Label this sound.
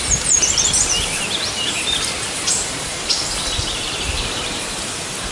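wild turkey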